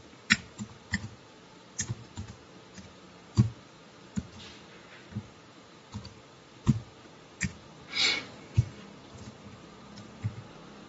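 Slow, irregular keystrokes on a computer keyboard: faint single clicks, often a second or so apart. A short soft hiss comes about seven and a half seconds in.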